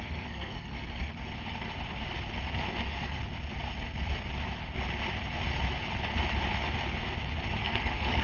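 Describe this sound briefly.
Motorcycle cruising at road speed.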